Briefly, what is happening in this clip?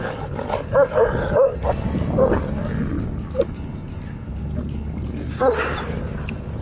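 Wolves and a Tibetan mastiff squabbling over a carcass: short pitched yelps and barks, about ten, scattered through, over a steady low rumble.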